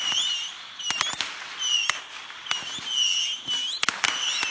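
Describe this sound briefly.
Roman candles firing in a fireworks war: an irregular series of sharp pops and bangs.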